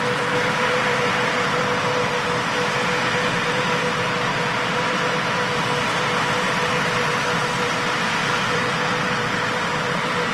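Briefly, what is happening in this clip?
John Deere 8R-series tractor pulling an Amadas six-row peanut combine, running steadily while picking peanuts: an even mechanical hiss with a steady hum through it.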